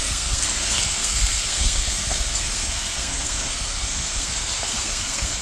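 Monsoon rain falling on a road covered with running rainwater: a steady hiss of rain and flowing water, with a low, uneven rumble underneath.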